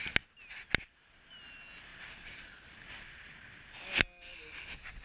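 Wind rushing over the microphone of a camera carried by a paraglider pilot in flight, with three sharp knocks: about half a second in, at one second, and a louder one just after four seconds. A few faint short tones come in briefly about one and a half seconds in.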